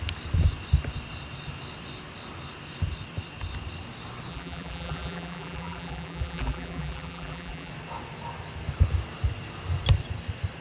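Steady chorus of crickets, a continuous high trill. Under it, irregular low thumps and rustles of camera handling, with a sharp click about ten seconds in.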